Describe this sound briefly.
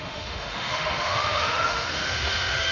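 Airbus A320's twin turbofan engines running over a low rumble.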